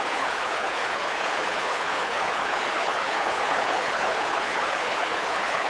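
Steady, even wash of distant surf on the beach below, with no single breakers standing out.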